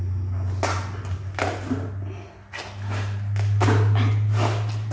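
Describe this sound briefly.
Duct tape being pulled off the roll in several short bursts, with handling rustles over a low steady hum.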